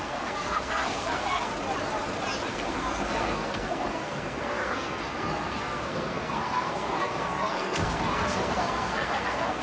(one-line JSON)
{"title": "Prague, schoolkids crossing the street", "date": "2010-11-05 09:54:00", "description": "About 160 young children on a school excursion crossing the street with the help of their teachers. Queueing up, they block the crossroads, monumenting for the rights of all future pedestrians.", "latitude": "50.10", "longitude": "14.40", "altitude": "233", "timezone": "Europe/Prague"}